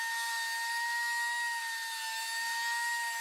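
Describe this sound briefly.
Die grinder running flat out with a steady high-pitched whine, spinning a diamond-coated carbide stud sharpening tool on a snowmobile track's carbide stud.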